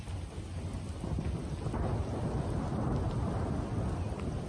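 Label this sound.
thunder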